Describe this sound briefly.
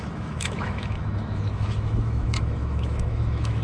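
Wind buffeting the microphone: a low, uneven rumble that swells and eases. A few small clicks and ticks are scattered through it.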